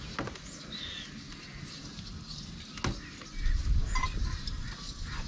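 Two sharp knocks about two and a half seconds apart, followed by a low rumble lasting about a second and a half.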